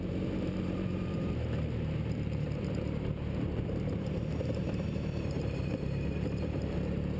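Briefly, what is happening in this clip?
Small engine of a mini hot rod running under way, heard from on board the vehicle.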